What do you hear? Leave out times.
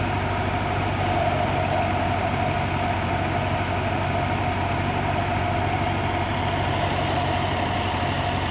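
Al-Ghazi tractor's diesel engine running at a steady speed while it powers a thresher machine, a constant drone with a hiss on top.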